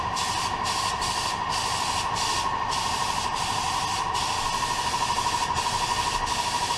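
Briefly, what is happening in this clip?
ANI black HVLP spray gun with a 1.3 mm tip spraying clear coat: a steady hiss of atomising air with a steady tone running through it.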